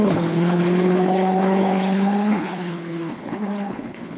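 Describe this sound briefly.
Ford Fiesta rally car at full throttle through a gravel corner.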